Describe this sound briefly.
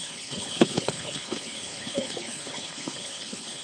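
Tropical rainforest ambience.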